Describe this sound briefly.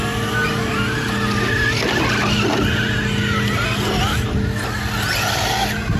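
Electric radio-controlled off-road cars racing on dirt: several motors whining, rising and falling in pitch as the cars accelerate and slow, over a steady low hum.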